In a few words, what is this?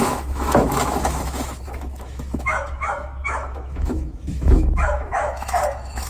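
dog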